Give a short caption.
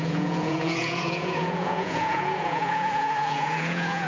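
Drift cars' engines revving hard and falling off again and again as they slide through the turns, with tyres squealing and skidding.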